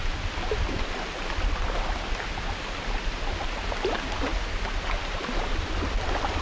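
Feet and walking staffs sloshing through shallow floodwater, with scattered small splashes over a steady watery hiss and a low rumble.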